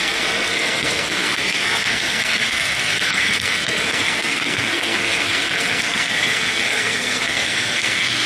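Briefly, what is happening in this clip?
N gauge model train running along the track, picked up on board: a steady whirring of the small motor and gearing, with a couple of sharp clicks.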